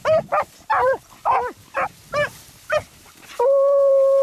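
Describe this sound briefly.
A pack of beagles baying as they run a rabbit's scent trail, with rapid overlapping barks from several hounds at once.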